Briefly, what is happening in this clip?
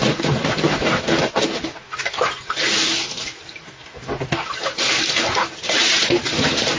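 Wet, soapy clothes being scrubbed and sloshed by hand in water in a concrete laundry sink, with irregular splashing.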